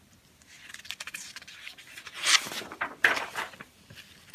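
Sheets of paper rustling and sliding against each other as pages are handled, with a few light clicks; the loudest rustles come about halfway through.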